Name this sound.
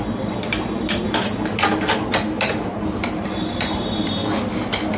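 metal parts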